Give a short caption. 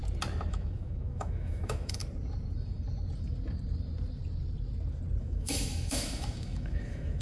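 Scattered light metallic clicks and taps of brake parts and hand tools being handled as motorcycle front brake pads are refitted.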